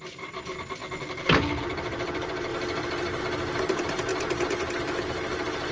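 Metalworking lathe starting up and gathering speed, with a sharp clack about a second in. It then runs steadily with a steady whine, spinning a rough cylinder casting on a mandrel between the chuck and the tailstock centre.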